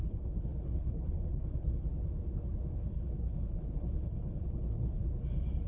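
Steady low rumble inside a parked car's cabin.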